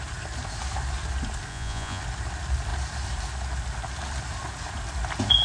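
Hands kneading soft bread dough in a metal pot: faint, irregular soft squishing and handling sounds over a low steady rumble, with a brief high-pitched tone near the end.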